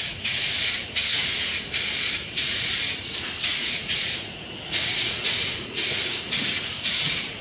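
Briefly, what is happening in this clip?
Aerosol can of SprayMax 2K clear coat spraying.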